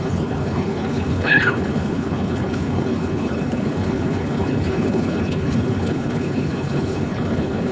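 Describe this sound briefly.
A steady low hum with faint bird calls now and then.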